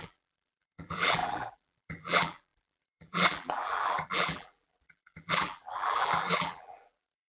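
A knife blade drawn against the edge of a sheet of paper seven times, about a stroke a second, each a short scrape and crinkle, some trailing a brief rustle of paper. The paper crinkles instead of slicing cleanly because the edge is still dull.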